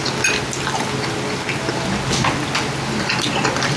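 A person chewing a mouthful of lo mein and fried rice close to the microphone, with scattered small wet clicks and a couple of sharper clicks in the first half-second.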